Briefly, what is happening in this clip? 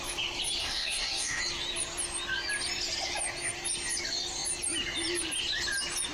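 Many birds chirping and calling at once: dense, overlapping high-pitched chirps with some trills, over a faint steady hum.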